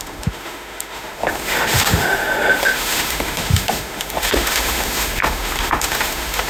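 Young trees snapping and cracking as a Sherp ATV crashes through them. Irregular sharp cracks of breaking trunks and branches, thicker from about one and a half seconds in, over a faint low rumble.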